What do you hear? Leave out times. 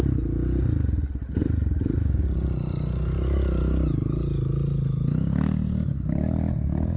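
Dirt bike engine running hard on a steep trail climb, revving up and down. Short knocks and clatter come from the bike jolting over roots and ruts.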